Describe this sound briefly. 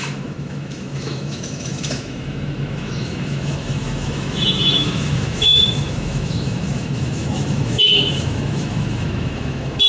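Several short vehicle-horn honks.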